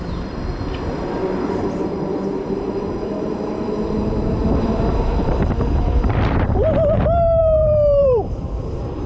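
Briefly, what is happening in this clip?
Wind rushing over the microphone on a swinging booster thrill ride in motion, under a steady hum.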